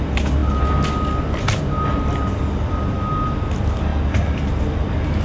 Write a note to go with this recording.
place revisited on a summer Sunday morning, cement factory at work, a boat is passing-by, river sounds, (SD702, Audio technica BP4025)